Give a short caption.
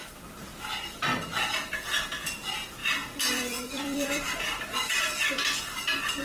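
Forks and a metal spatula clinking and scraping against a cast-iron skillet and plates while pancake is served and eaten: a run of irregular clinks and knocks, some briefly ringing.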